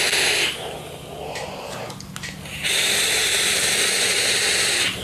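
A vaper drawing on a Kanger Dripbox's rebuildable dripping atomizer. The steady hiss of air pulled through the atomizer ends under half a second in. After a two-second pause, a long breathy exhale of vapour lasts about two seconds.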